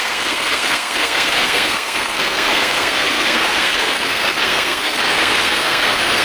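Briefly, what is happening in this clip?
Oxy-acetylene welding torch, its acetylene from a carbide generator, burning with a loud, steady hiss as it melts aluminium into a cracked oil drain bolt hole in a scooter crankcase. The hiss dips briefly a few times.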